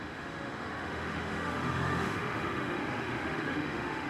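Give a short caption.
Street traffic running steadily.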